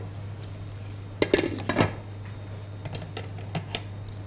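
A metal spoon clinking and scraping against a bowl and pan as cooked rice is pressed into a serving bowl: a cluster of clinks about one and a half seconds in, then a few lighter taps near the end.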